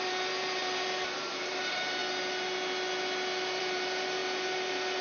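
DeWalt router on an X-Carve CNC milling plywood, running at a steady speed with a constant whine over the noise of the cut.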